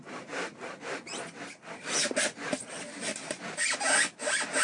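Wooden board squeaking and scraping as it is rubbed back and forth against wood, a run of repeated rasping strokes with short squeaks that grow louder about halfway through.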